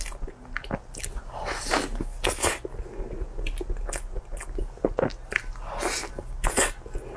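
Close-miked chewing and biting of meat on the bone: irregular wet clicks and crunches, a few louder ones near the middle and near the end.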